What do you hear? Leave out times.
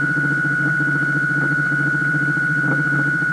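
Electric drive motor of a radio-controlled model pirate ship running steadily, heard through the hull: a constant high whine over a low hum.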